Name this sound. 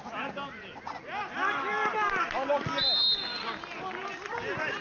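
shouting men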